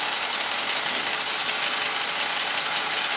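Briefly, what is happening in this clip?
A running Wilesco D141 toy steam engine and the old tin Wilesco workshop models it drives by pulleys and belts: a steady, fast mechanical clatter that sounds like a real workshop.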